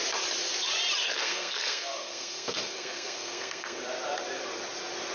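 Scattered clicks and knocks of a hand tool and a new ignition coil being fitted into the top of a car engine, with a short rasping burst about half a second in, over a steady background hiss.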